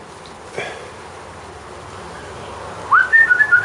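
A man whistling a few notes in the last second: a quick upward slide, then a short wavering phrase. Before that there is only a faint click from handling about a second in.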